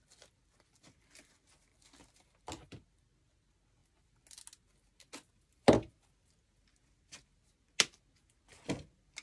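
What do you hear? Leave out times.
Scattered rustling, crinkling and short knocks of artificial flowers and craft materials being handled on a worktable, with a few sharper knocks.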